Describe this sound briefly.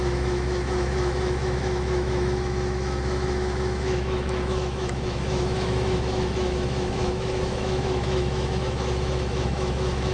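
Tractor engine running steadily while driving.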